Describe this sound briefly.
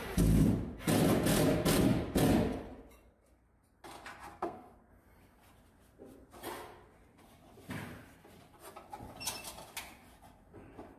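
Knocks and clatters of tools and metal fixture parts being handled and set down.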